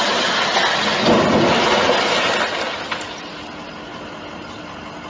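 A car smashing into a building's glass facade: a long, loud crash of shattering glass and debris that eases off after nearly three seconds into a lower clatter of falling glass.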